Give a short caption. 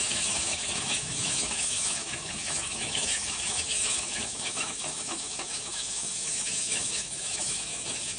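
High-pressure jet of a five-axis waterjet cutter making a loud, steady hiss as it cuts through a stone slab.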